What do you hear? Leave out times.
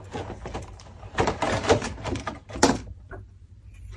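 Hands handling a vintage Action Man figure's small cloth and webbing kit.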